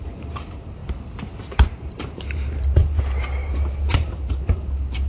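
A small rubber ball kicked and bouncing on asphalt: a series of sharp knocks at irregular intervals, the loudest about two and a half seconds in. A low rumble sits underneath from about two seconds in.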